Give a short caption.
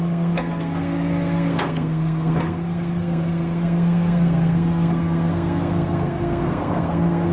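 Komatsu PC450 excavator's six-cylinder diesel engine running steadily.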